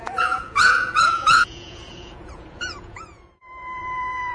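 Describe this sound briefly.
Miniature pinscher puppy crying for its mother.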